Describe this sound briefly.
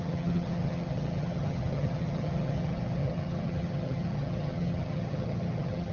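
Steady engine and road rumble heard from inside a moving vehicle's cab, with a faint steady hum above it.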